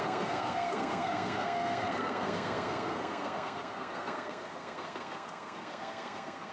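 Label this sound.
train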